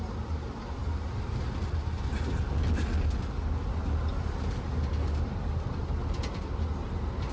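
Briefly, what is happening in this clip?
Steady low road and tyre rumble inside the cabin of a moving Olectra C9 battery-electric bus, with a few faint rattles.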